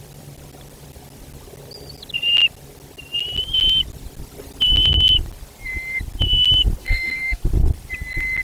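A bird calling in a series of clear whistled notes, each about half a second long, alternating between a higher and a lower pitch, starting about one and a half seconds in. Low thumps come in between the notes.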